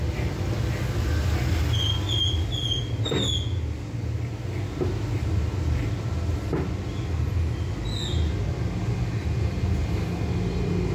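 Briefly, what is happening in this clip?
Electric hair clipper buzzing steadily while cutting short hair, with a few sharp clicks along the way.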